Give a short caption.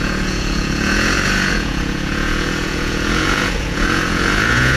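Sport quad's engine heard from on board while racing, revving up and easing off again and again as the rider works the throttle, with quicker blips of throttle late on.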